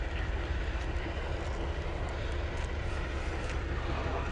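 Steady low rumble of wind buffeting the microphone, with a few faint light ticks of handling over it.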